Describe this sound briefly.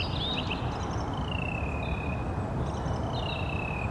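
Several songbirds singing and calling, with quick trilled phrases and short whistled notes, over a steady low rumble of background noise.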